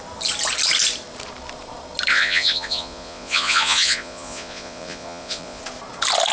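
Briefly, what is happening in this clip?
Kitchen shears snipping raw chicken into pieces, a long run of sharp clicks.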